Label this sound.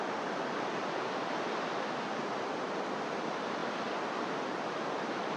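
ocean waves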